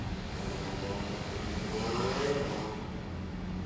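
City street ambience under a stone arcade: a steady low hum of traffic engines, with passers-by's voices rising briefly about two seconds in.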